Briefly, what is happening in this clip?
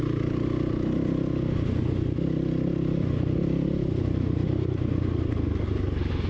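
Enduro dirt bike engine running under way, its revs climbing and dropping again and again as the rider works the throttle.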